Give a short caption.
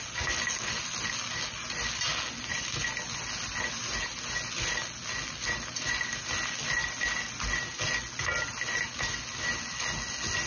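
Dried shrimp and pecans being stir-fried in a stainless steel pan.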